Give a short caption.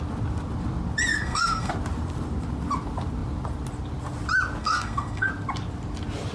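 Four-week-old sheepadoodle puppies giving about a dozen short, high-pitched yips and squeaks, scattered and some in quick pairs.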